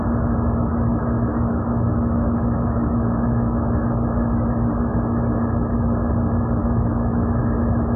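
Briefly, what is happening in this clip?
A steady mechanical hum with a constant low drone, unchanging throughout.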